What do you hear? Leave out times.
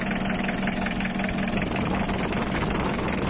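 Mitsubishi L300's 2.5-litre four-cylinder diesel engine idling hot with a steady, crisp diesel clatter. The owner takes this as a healthy engine, with no blow-by from the open oil filler.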